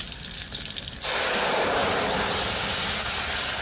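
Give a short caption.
Nigella seeds and green chillies sizzling in hot oil in a kadai.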